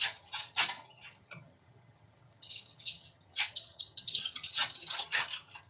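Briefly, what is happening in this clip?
Foil wrappers of 2019-20 Upper Deck SP Authentic hockey card packs crinkling and tearing, with cards being handled.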